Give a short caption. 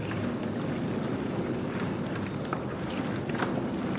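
Hands mixing raw chicken pieces in a wet spice marinade in a large metal pot: steady wet squelching and sloshing, with a few clicks.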